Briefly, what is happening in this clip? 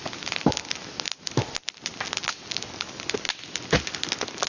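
Small campfire of split wood and kindling shavings crackling, with many sharp, irregular pops and snaps.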